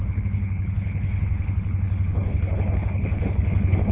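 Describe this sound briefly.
Cruiser motorcycle engine running steadily at low road speed, heard from the rider's helmet camera.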